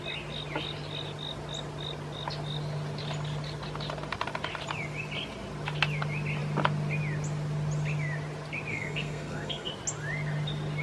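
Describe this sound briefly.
Songbirds chirping and calling in a garden.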